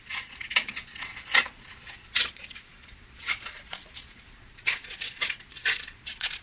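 Scattered light clicks and rustles of a thin necklace chain and its small cardboard card being handled as the necklace is worked off the card.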